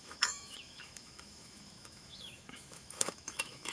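Metal clicks and clinks as a box wrench tightens the nut holding a steel brush-cutter blade: one about half a second in, then a quick run of them near the end. Faint bird chirps in the background.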